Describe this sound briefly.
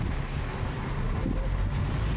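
Open-top double-decker bus running through city traffic.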